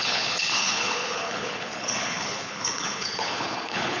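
Basketball bouncing on a hardwood court, with a few sharp bounces, amid short high-pitched sneaker squeaks from players moving on the floor.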